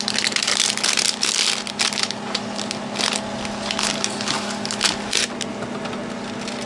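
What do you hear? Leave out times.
Dense crinkling and crackling from something being handled, coming in bursts with short lulls, over a steady low hum.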